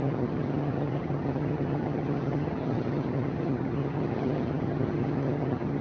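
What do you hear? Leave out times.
Steady low hum and rushing room tone of a large mosque prayer hall during a silent pause in the prayer.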